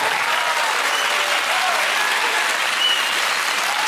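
Audience applauding and cheering, with a few short whoops over the clapping.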